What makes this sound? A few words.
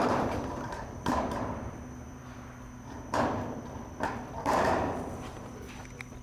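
sheet metal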